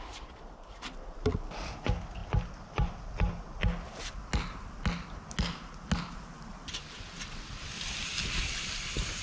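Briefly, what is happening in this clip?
Ryobi cordless circular saw making three short cuts through scrap boards.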